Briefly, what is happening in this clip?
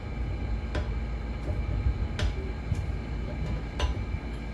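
Scattered light clicks and knocks of an inverter welder's metal casing and hand tools being handled.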